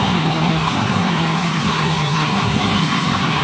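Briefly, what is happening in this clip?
A belt-driven abrasive wheel running with a steady motor hum while a stainless steel knife blade is ground against it, giving a continuous grinding hiss.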